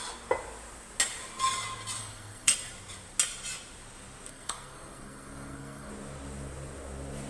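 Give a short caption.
A spatula knocking and scraping against a stainless steel wok as a wet, saucy mixture is stirred.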